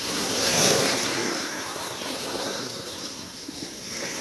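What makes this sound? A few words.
sea waves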